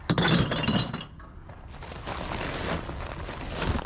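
Glass bottles tossed onto a load of empty cans and bottles: one loud clattering crash of clinking glass about a quarter second in, dying away within a second. Softer rustling noise follows.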